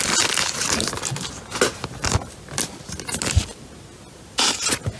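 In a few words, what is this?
plastic sleeve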